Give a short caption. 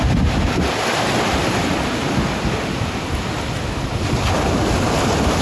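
Ocean surf breaking over rocks and washing across the shallows, a steady roar of rushing water. Wind rumbles on the microphone.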